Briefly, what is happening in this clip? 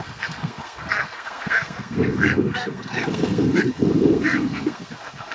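A large flock of domestic ducks quacking, many short calls overlapping in a continuous chorus.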